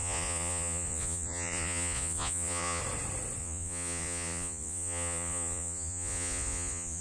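Insects buzzing in a steady high-pitched drone, with faint soft sounds about once a second beneath it.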